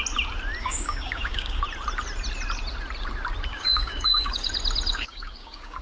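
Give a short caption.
Birds chirping and trilling over a soft steady hiss.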